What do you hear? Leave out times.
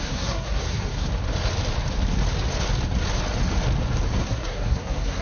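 Strong wind from a nearby tornado buffeting the microphone, with rain pelting the vehicle.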